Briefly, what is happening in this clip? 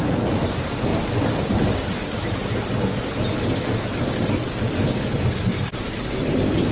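Steady rain falling on a window.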